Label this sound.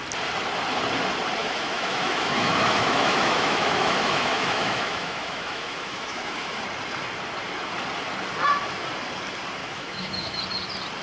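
goslings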